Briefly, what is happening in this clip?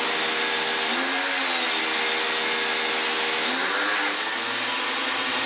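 CPT 120-bar pressure washer running: a steady motor whine under the hiss of the water jet spraying a motorcycle.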